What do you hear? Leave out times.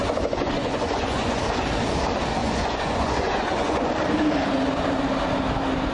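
TGV high-speed train running past a station platform: a long, steady rush of wheel and air noise with a clickety-clack of the wheels and a faint droning tone that comes and goes.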